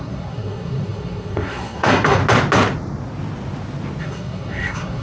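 Four quick knocks on a house's front door, about a quarter of a second apart.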